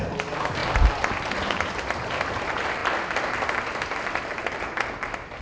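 Seminar audience applauding: a steady patter of many hands clapping that dies away near the end.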